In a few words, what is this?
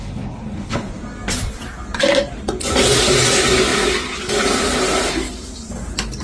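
water tap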